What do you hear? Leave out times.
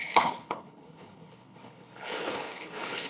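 A few clinks and knocks of steel and plastic dishes as a plastic bowl is taken from the rack.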